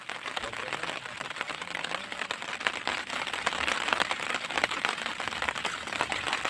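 Steady rain falling on lake water: a dense hiss of many small drop ticks.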